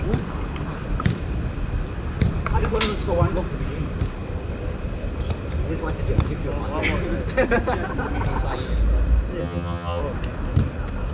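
Distant shouts and calls from players across a small-sided football pitch, with sharp knocks of the ball being struck, the two loudest near the end.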